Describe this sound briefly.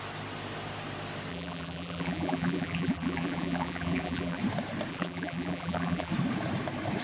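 Steady rush of water.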